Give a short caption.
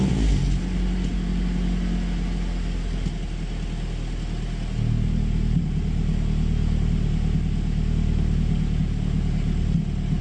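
Honda car's exhaust, fitted with a home-made manual valvetronic valve built from a used throttle body, heard at the tailpipe. The engine idles.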